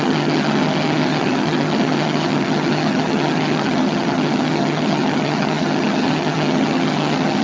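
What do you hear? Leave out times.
Ocean surf heard as a steady, unbroken roar, with no single wave crash standing out.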